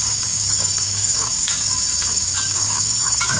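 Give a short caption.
Steady high-pitched insect chorus, with a few faint dull ticks from a fingertip flicking a new steel brush cutter blade; the blade gives no ring, the sign that it has no cracks.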